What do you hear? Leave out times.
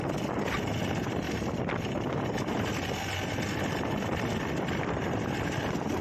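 Steady rush of wind over the microphone of a moving motorcycle, with the bike's running and road noise underneath.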